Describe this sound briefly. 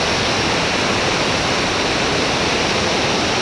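Steady rush of a swollen, muddy river pouring over shallow rock shelves in white-water rapids; an even, unbroken wash of water noise.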